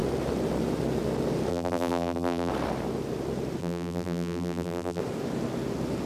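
Light aircraft's engine and propeller drone heard from inside the cabin, steady, with rushing wind noise; a brief swell of hiss about two seconds in.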